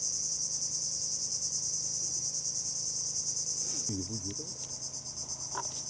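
Dense insect chorus: a steady, shrill, high-pitched buzz with a fast pulsing texture, dropping somewhat in level about four seconds in.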